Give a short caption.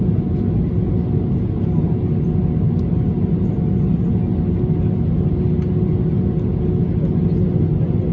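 Airbus A321-200 cabin noise while taxiing: the engines at low thrust make a steady rumble, with a constant hum over it, heard inside the cabin over the wing.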